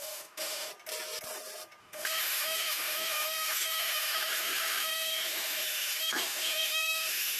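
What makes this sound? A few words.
grinder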